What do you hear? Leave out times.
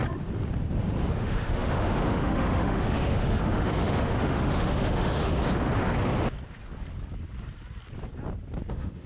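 Wind rushing over the camera microphone of a skier at speed, with skis scraping and chattering on firm, tracked snow.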